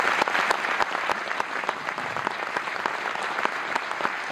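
Audience applauding: many hands clapping in a steady, even applause.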